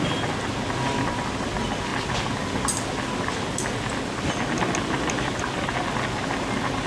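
Fish stew boiling in a clay pot: faint, steady bubbling with a few small pops.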